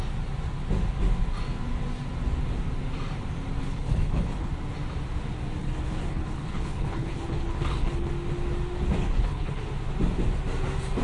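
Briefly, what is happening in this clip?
Binaural onboard running sound of a JR West 221 series electric local train: a steady low rumble of wheels on rail with scattered rail-joint clicks.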